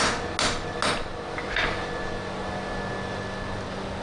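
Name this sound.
hammer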